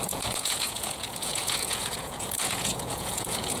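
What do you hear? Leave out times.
Dry, papery bean pods and brittle dried stalks crackling and snapping irregularly as the pods are picked by hand from a dried-out bean plant. There is a steady rustle of dry foliage underneath.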